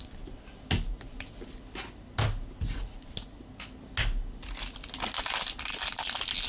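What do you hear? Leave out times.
Baseball cards handled with scattered light clicks and taps.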